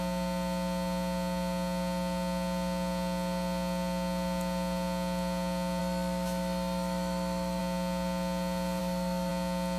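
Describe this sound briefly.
Steady electrical mains hum and buzz in the sound system, an unchanging drone with no other sound over it.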